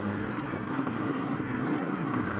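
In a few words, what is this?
truck engine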